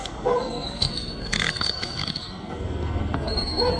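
Outdoor walking ambience with short bursts of voices and a thin, high steady tone about a second in and again near the end.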